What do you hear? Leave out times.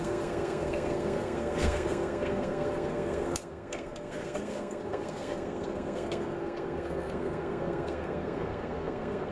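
Spice-coated potatoes frying in hot oil in a wok, the oil sizzling steadily, with scattered clicks and scrapes of a wire mesh skimmer against the pan as the potatoes are scooped out. A steady low hum runs underneath.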